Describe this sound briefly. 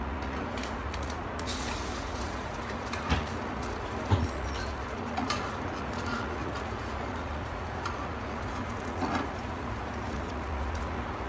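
Metal kitchen tongs clicking and knocking against a nonstick frying pan while turning a slice of egg-dipped bread. A few scattered knocks over a steady low hum.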